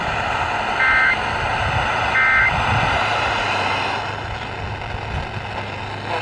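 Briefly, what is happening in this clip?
Weather-radio broadcast coming through a small portable TV's speaker.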